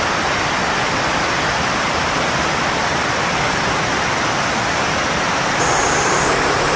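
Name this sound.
ambience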